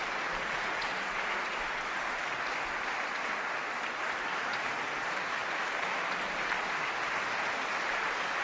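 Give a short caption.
Concert hall audience applauding steadily and without letup, a sustained ovation calling the performers back on stage for a curtain call.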